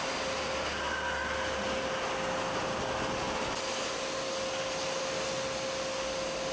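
Steady mechanical hum and hiss with one constant mid-pitched tone, a low rumble under it for the first two seconds, easing slightly after about four seconds.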